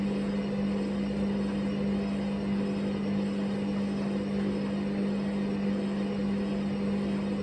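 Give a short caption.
Hoover DynamicNext washing machine in its drain-and-spin stage.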